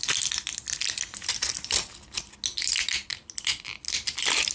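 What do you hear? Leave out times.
Hands crumpling and crinkling a crinkly wrapper or paper, close-up ASMR handling: a dense run of irregular crackles and crunches with a few sharper snaps.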